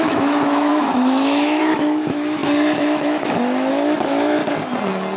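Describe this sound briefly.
Audi Quattro rally car's turbocharged five-cylinder engine revving hard through the gears, its pitch climbing and dropping again several times with short sharp cracks at the shifts. The tyres squeal briefly in the corners.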